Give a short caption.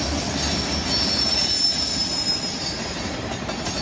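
Freight cars rolling past on a curve: a steady rumble of steel wheels on rail with high-pitched wheel flange squeal coming and going over it, the squeal caused by the wheels grinding against the rail through the curve.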